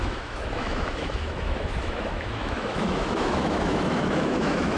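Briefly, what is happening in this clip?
Sea waves washing against a rocky shore, with gusty wind on the microphone.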